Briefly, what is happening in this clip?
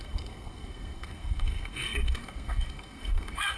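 Muffled low rumble and irregular thuds from running footfalls and wind buffeting a head-mounted GoPro Hero 2 in its waterproof housing.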